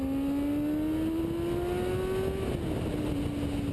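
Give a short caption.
2005 Honda CBR600F4i's inline-four engine accelerating.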